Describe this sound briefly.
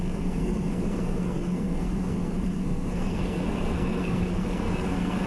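Steady hum of a rocket-engine test stand on standby before firing, a constant low tone over an even rushing noise.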